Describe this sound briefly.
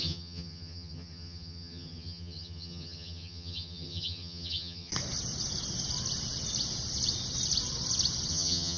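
Forest ambience.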